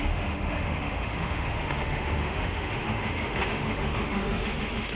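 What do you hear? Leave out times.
Mercedes-Benz Sprinter 4x4 van, towing a small off-road trailer, driving slowly past on a dirt track: a steady engine rumble with the noise of the rolling vehicle.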